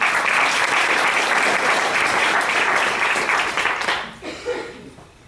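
Audience applauding, starting right away and dying out about three and a half seconds in.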